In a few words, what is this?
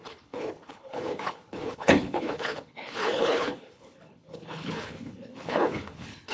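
food mixing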